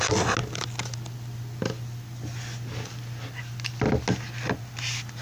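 Handling noise: a scattered series of knocks and taps as hands fumble with the recording device, over a steady low hum.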